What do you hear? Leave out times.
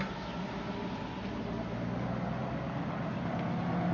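Vintage cars driving slowly past one after another, engines running at low speed.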